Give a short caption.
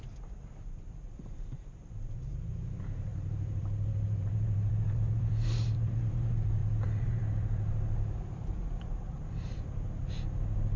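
A car driving along a road.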